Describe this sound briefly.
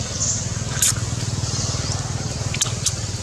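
Outdoor ambience: a steady low rumble of distant road traffic that swells and fades, with two sharp downward-sweeping bird calls early on and scattered light clicks.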